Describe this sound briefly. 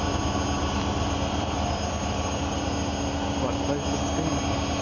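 Two front-loading washing machines, a Miele W5748 and a Whirlpool AWM 1400, both in their final spin at top speed (1600 rpm and 900 rpm): a loud, steady spin drone with a low hum and steady whining tones.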